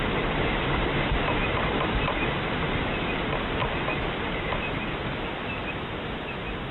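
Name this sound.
water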